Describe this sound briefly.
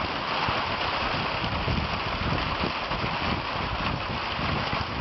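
Ice pellets (sleet) falling steadily on the ground and pavement, a continuous even hiss with no let-up.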